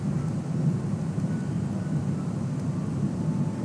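Steady low background rumble of room noise, with no distinct events, during a pause in speech.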